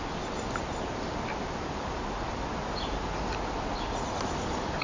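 Steady, faint outdoor background noise with a few short, high bird chirps scattered through it.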